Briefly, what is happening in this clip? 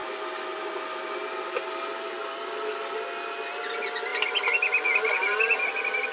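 Steady hum of a small electric motor.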